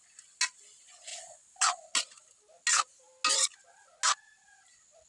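Metal spatula clinking and scraping against an iron wok as vegetable curry is stirred: about six separate sharp clicks, faint overall.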